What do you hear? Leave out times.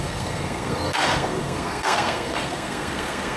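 Objects being handled and set down.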